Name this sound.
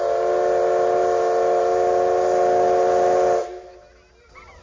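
steam whistle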